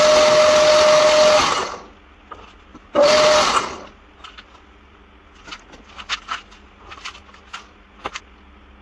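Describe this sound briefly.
Old metal lathe running with a steady whine, switched on and off several times.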